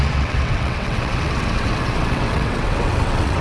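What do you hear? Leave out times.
Heavy diesel engines of a John Deere 7710 tractor and a CAT 966H wheel loader running steadily as the machines move over the site.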